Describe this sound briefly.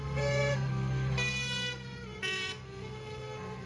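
Bus telolet horn, a multi-tone air horn, playing a tune as a rapid run of short notes stepping up and down. Heavy vehicle engines rumble underneath.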